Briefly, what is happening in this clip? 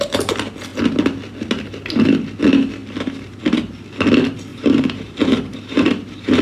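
Clear ice cubes being bitten and chewed: steady, rhythmic crunching of ice between the teeth.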